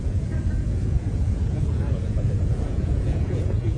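Loud, steady low rumble with indistinct voices over it, on an audience recording of a live concert.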